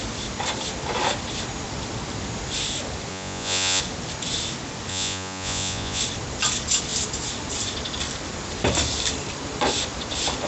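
Hand broom sweeping a floor into a dustpan: faint, short brushing strokes, then a few sharp knocks in the later part, the loudest of them about eight and a half seconds in.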